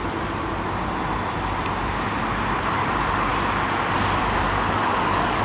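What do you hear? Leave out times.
Heavy dump truck's diesel engine running as it approaches, growing steadily louder, with two short hisses of its air brakes.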